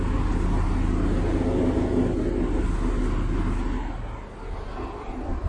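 Felt duster rubbing across a whiteboard over a steady low mechanical hum; the rubbing dies away a little past four seconds in.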